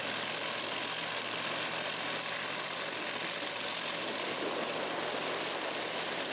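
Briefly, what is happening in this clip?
Two Top Dragster race cars' engines running loud at the starting line.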